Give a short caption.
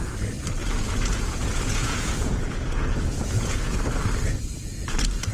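Mountain bike rolling fast along a dirt trail: a continuous rush of wind over the camera microphone and tyre noise on dirt and gravel, with frequent small clicks and rattles from the bike over bumps.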